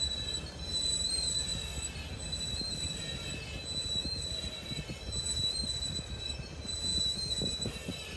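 CSX freight train of autorack cars rolling past, its wheels giving a steady high-pitched squeal over the low rumble of the cars, with a few clacks near the end.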